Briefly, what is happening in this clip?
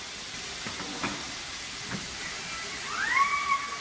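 Steady hiss of a robotic car-body hemming cell.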